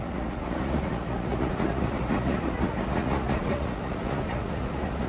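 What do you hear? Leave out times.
Commuter electric train running on the track, heard from inside a car as a steady rumble.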